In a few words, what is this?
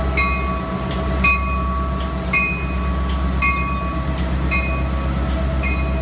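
diesel locomotive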